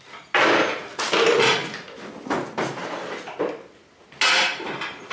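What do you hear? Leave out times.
Fresh steel weld beads being cleaned by hand.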